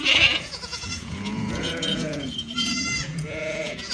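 Goats bleating again and again, the calls overlapping: some high and thin like a young kid's, others lower.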